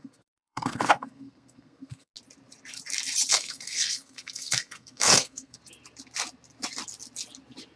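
Foil wrapper of a baseball card pack crinkling and being ripped open by hand, in a series of crackling tears, the loudest a sharp rip about four and a half seconds in.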